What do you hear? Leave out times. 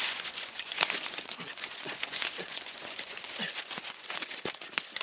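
Dry leaves crunching underfoot and sticks cracking and rattling as debris is picked up by hand from the forest floor: an irregular run of crackles and small snaps.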